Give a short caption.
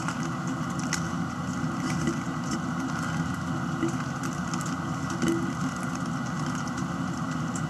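A steady machine hum, with a few faint clicks from a plastic 3x3 Rubik's cube as its layers are twisted.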